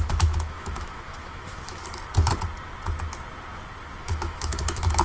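Computer keyboard being typed on: light, irregular key clicks in short bursts with pauses between, clustered near the start, about halfway through and near the end.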